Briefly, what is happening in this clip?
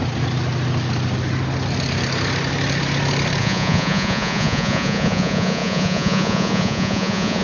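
M4 Sherman tank passing under way, its engine running loud with a deep hum that rises and falls in pitch.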